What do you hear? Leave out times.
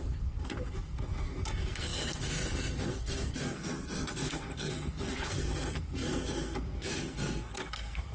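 Aerosol can of Fluid Film rust-proofer hissing in spurts through a long plastic extension hose inside a truck's rocker panel, mixed with the hose rubbing and scraping against the metal as it is worked along.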